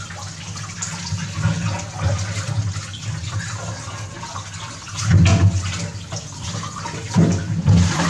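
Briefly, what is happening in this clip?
Kitchen tap running into a sink while dishes are washed.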